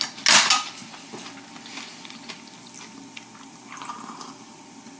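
A metal fork set down on a ceramic plate, two sharp clinks in the first half-second, then faint chewing of a crisp chocolate-dipped pastry.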